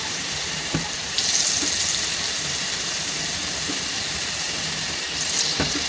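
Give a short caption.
Battered green chillies (mirchi pakoras) deep-frying in hot oil.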